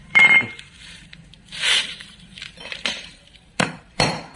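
A hammer striking a steel steering knuckle to tap a ball bearing into its bearing boss: one sharp ringing strike, then after a pause a quick run of metal taps, about two or three a second, near the end.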